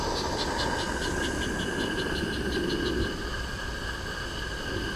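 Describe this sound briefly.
Roundhouse Billy live-steam garden-railway locomotive running past with its train of wagons: a rapid, even ticking over a steady hiss, with a low rumble of wheels on the track growing as the wagons go by.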